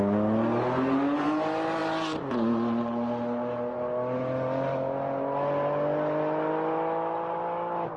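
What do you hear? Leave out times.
Ferrari sports-car engines accelerating hard through the gears as they pass: a rising engine note cut by quick upshifts, in two long pulls.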